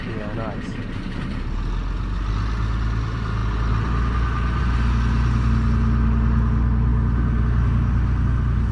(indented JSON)
{
  "title": "machines mining sand, Torun Poland",
  "date": "2011-04-05 12:24:00",
  "description": "digging sand by the riverside",
  "latitude": "53.00",
  "longitude": "18.58",
  "altitude": "34",
  "timezone": "Europe/Warsaw"
}